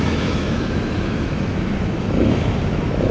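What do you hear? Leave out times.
Road traffic: cars driving past close by, with a steady rumble of engine and tyre noise.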